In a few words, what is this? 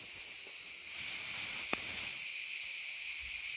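insects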